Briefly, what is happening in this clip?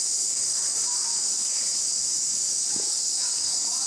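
Steady high-pitched chorus of insects buzzing outdoors.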